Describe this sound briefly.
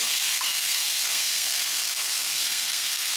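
Onions and smoked sausage sizzling steadily in a frying pan as they sauté.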